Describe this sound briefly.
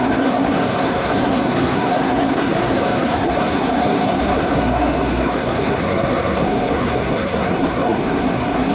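A 1997 Mazak VTC-30C CNC vertical mill running under power.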